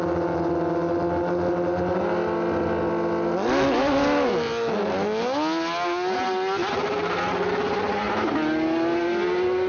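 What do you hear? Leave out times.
Drag-racing superbike engines. First a pair winds up and shifts as it runs away down the strip.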